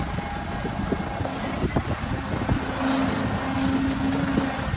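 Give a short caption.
Volvo EC750E 75-tonne crawler excavator's diesel engine and hydraulics working under load as it digs spoil and loads it into an articulated dump truck. The engine note comes and goes with each dig and swing, with occasional knocks.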